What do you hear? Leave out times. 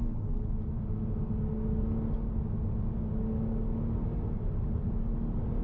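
Car engine and road noise heard from inside the cabin while driving.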